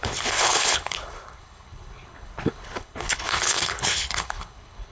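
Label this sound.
plastic sleeve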